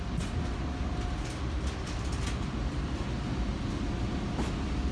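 Inside a T1 subway car: the car's steady low rumble, with a faint steady tone in the first second and scattered light clicks and rattles.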